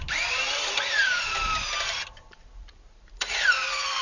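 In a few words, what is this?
winch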